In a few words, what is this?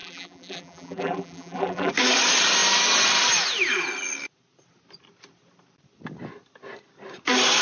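miter saw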